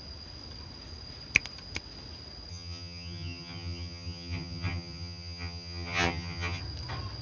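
A cricket trills steadily with one high, unbroken tone. A sharp click comes about a second in, with a smaller one just after. A low rumble rises from about two and a half seconds in, and a brief knock follows a few seconds later.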